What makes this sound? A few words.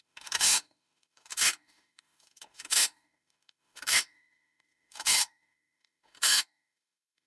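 cordless drill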